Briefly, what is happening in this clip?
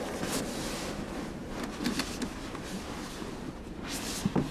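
Handling noise: scattered rustles and light clicks.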